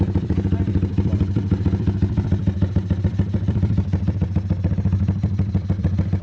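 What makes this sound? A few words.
motorcycle engine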